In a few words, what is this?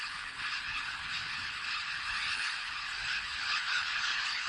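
goose flock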